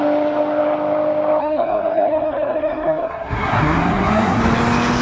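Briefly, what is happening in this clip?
Turbocharged 2JZ six-cylinder engine of a Lexus SC300 drag car in several cut-together runs.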